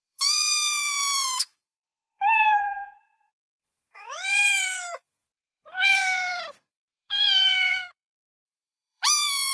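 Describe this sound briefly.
Recorded kitten meows played back one clip after another.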